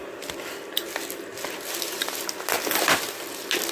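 Plastic snack packet crinkling in short bursts as it is handled, growing louder and loudest near the end, after a few faint clicks.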